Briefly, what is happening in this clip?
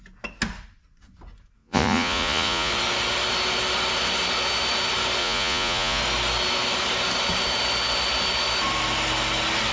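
Table saw running and ripping a thick board of sapele mahogany, a steady loud machine noise whose tones dip and recover now and then as the blade works through the wood.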